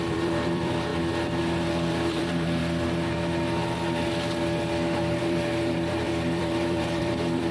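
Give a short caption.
Motorboat engine running at a steady speed while under way, with water rushing along the hull.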